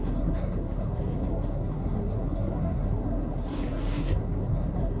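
Steady low rumble of a parked car running, heard inside its cabin, under the sounds of someone chewing a burger; a short rustle about four seconds in.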